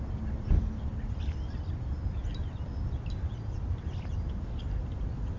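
European starlings giving short chirps, clicks and whistles, over a low steady rumble, with a single thump about half a second in.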